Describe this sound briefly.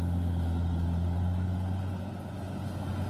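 Kubota DC-70 rice combine harvester's diesel engine running steadily while it cuts rice at close range.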